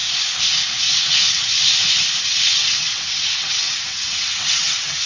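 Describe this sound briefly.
Steam locomotive Ol49-69 pulling away with its train: a steady hiss of steam with a faint repeating beat of exhaust puffs. It grows louder throughout.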